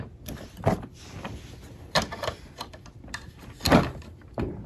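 Hard plastic toy parts of a Transformers Siege Ultra Magnus figure being handled and tabbed into place: several separate sharp clicks and small clacks spread over a few seconds.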